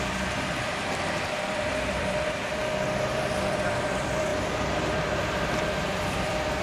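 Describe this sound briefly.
A steady mechanical hum with a constant whine, unchanging throughout, from some running engine or machine.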